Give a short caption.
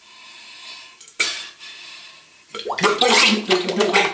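A man's voice under bathwater, garbled and bubbling as he vocalises with his mouth submerged, in two spells.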